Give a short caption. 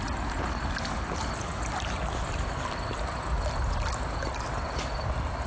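Wind rumbling on the microphone over a steady rush of outdoor noise, with a few small clicks.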